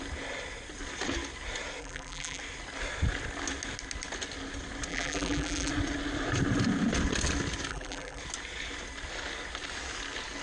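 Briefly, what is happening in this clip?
Giant Talon mountain bike ridden over a dirt singletrack.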